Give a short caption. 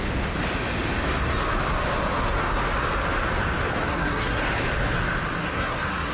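Freight cars of a passing train rolling on jointed rail: a steady rumble with wheels clacking over the rail joints.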